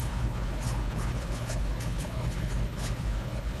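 Black Sharpie felt-tip marker writing on paper: faint scratching strokes as a short line of figures is written.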